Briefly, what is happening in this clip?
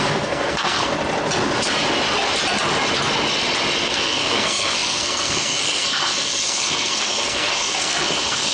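Automatic thermocouple assembling machine running: a dense, irregular clatter of small parts over a continuous mechanical hiss.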